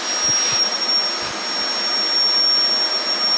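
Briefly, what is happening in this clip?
A high-speed electric motor running with a steady hissing whine and a strong high-pitched tone.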